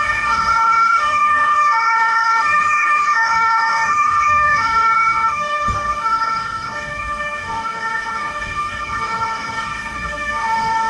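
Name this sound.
siren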